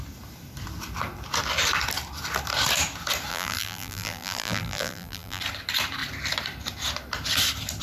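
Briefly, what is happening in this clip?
Hands handling a smartphone's cardboard box, lid and paper inserts, making short, irregular bursts of paper and cardboard noise with quiet gaps between them.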